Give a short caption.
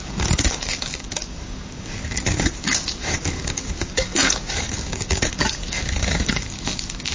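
Dry, hard soap being cut and carved with a knife, crunching and crackling in short, irregular strokes with brief pauses between them.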